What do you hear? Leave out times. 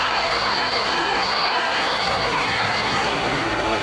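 Twin-engine jet freighter's engines running at taxi power as it rolls past.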